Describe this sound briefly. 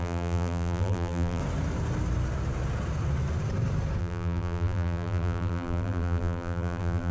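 Vintage snowcat engine running steadily under way, with track and drivetrain noise, heard from on board as it drives along a packed snow trail.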